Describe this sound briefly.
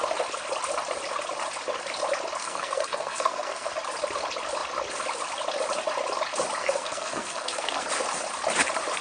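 Thin stream of water trickling off a rock ledge and splashing onto the stones below: a steady, irregular trickle of many small splashes.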